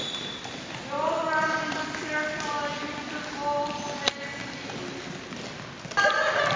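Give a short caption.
Several handballs bouncing again and again on a wooden gym floor as players dribble and move through a ball-handling drill, with their footsteps on the court.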